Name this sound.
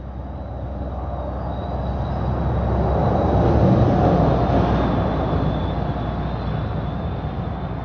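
rifle shot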